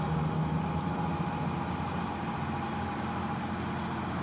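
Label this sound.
truck engine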